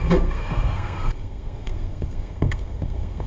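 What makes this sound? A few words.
caulking gun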